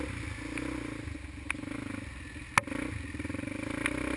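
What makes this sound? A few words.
ATV engine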